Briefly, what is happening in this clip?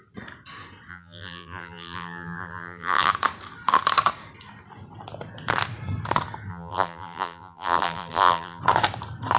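Hard white chalk sticks being bitten and chewed.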